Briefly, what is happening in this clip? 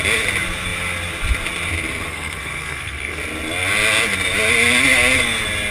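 A 2005 Kawasaki KDX200's two-stroke single-cylinder engine, heard from a helmet-mounted camera while the bike is ridden, revving up and down with the throttle.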